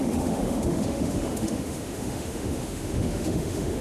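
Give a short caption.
Steady rain falling.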